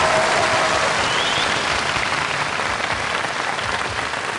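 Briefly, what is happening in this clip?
Large audience applauding steadily.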